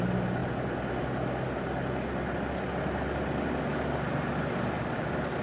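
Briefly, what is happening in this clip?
Heavy diesel truck engines running.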